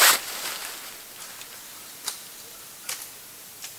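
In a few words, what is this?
clothing rustle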